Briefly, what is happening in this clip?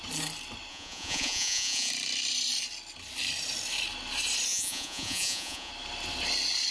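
Turning tool scraping and cutting spinning wood on a lathe in repeated passes.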